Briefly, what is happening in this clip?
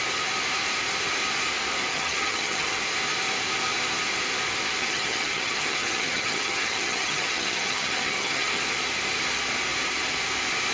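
Large sawmill band saw running.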